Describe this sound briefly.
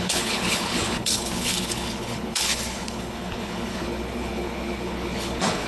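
Metal sheet trays of cake pans knocking and scraping as they are slid into a deck oven.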